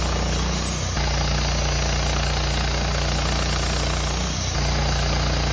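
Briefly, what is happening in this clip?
Woodmizer LT15 portable band sawmill running steadily, its engine humming under load while the band blade cuts through a green Douglas fir log. The sound jumps abruptly several times.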